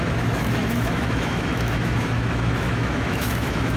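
Steady low machinery hum, with faint handling noise and a brief rustle of a plastic bag near the end as whole fish are lifted from it.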